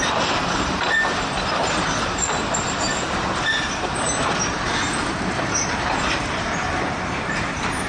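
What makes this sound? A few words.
train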